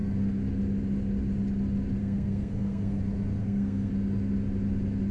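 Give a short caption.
Kubota M7172 tractor's four-cylinder turbo-diesel engine running steadily under load while pulling a plough, a constant drone heard from inside the cab.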